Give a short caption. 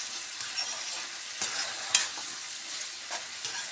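Deep-fried eggplant and potato pieces sizzling in sauce in a nonstick frying pan over high flame, stirred with a spatula. The spatula makes irregular scrapes and clicks against the pan over a steady sizzle.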